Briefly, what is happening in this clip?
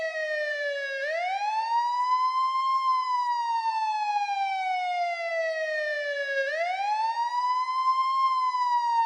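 Police siren sounding a slow wail.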